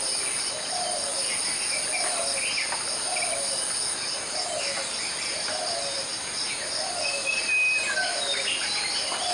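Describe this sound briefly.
Insects drone steadily and high-pitched, with scattered short bird calls over them.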